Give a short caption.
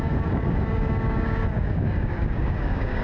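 Rotax Max 125 cc single-cylinder two-stroke kart engine at racing speed, heard onboard. Its pitch climbs as it pulls.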